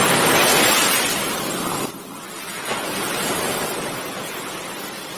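Steady rushing noise of sea surf and wind, dropping in level about two seconds in.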